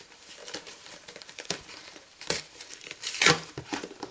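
Packaging crinkling and rustling as a subscription beauty box is unwrapped and opened by hand. Irregular crackles, with a louder burst about three and a half seconds in.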